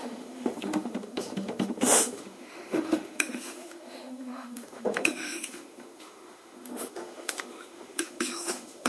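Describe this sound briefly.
A metal fork clinking and scraping against a plate in irregular, sharp taps as food is picked up.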